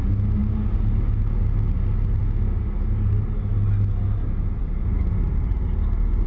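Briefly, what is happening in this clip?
A car's engine running at low speed as the car rolls through an underground car park, a steady deep engine note.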